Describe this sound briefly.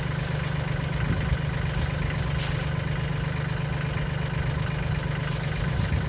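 Mahindra 1626 compact tractor's three-cylinder diesel engine idling steadily, with scattered rustles and knocks of branches being thrown onto its grapple.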